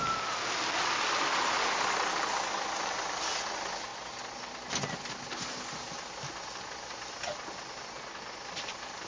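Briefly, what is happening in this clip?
Inside a city bus: a steady low engine drone.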